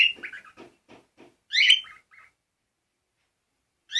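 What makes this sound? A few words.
cockatoo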